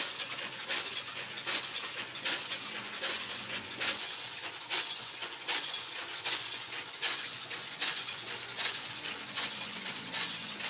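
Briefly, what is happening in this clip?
Homemade plastic-mulch hole-punching machine running, a steady dense clatter of sharp metallic clicks and clinks.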